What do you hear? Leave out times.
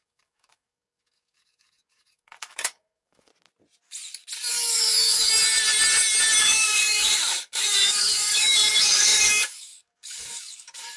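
Metalworking sounds.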